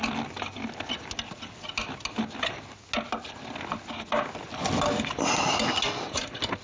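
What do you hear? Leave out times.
Scattered light metallic clicks, taps and scrapes of a screwdriver being worked around a tapered snap ring to pry it out of its groove deep in a transmission case.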